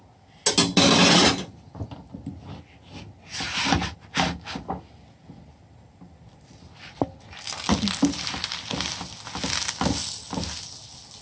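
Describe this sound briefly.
A spoon and spatula clink and scrape against an iron tawa as ghee is spread on a stuffed aloo paratha and the paratha is turned.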